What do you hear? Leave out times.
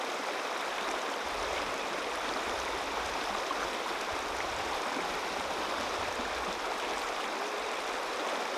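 Shallow river running fast over rocks: a steady rushing of water.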